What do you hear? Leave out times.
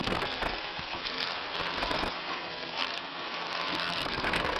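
TH-57B Sea Ranger helicopter (Navy Bell 206 JetRanger) hovering close by during power checks: its Allison turboshaft engine and rotor run loud and steady, with a steady low hum and a hiss.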